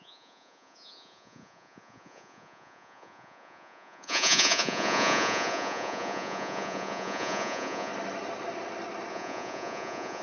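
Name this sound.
motorcycle engine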